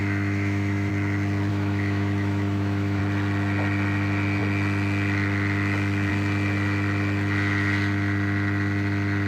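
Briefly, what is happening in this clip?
Hot air rework gun blowing steadily, a hum with an airy hiss, as it heats a small microphone on a circuit board to melt the solder under it.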